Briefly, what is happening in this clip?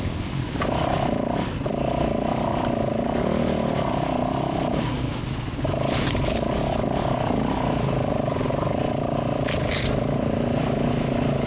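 Off-road trail motorcycle engine running at a steady note, dropping off briefly several times as the throttle is eased.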